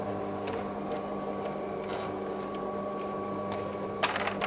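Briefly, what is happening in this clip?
FAAC T-mode tubular motor inside a roller shutter's tube hums steadily as it winds the shutter up.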